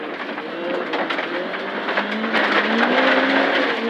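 A Proton Satria 1400S rally car's engine heard from inside the cabin, with gravel hissing and rattling under the car. About two seconds in, the revs start to climb as the car accelerates.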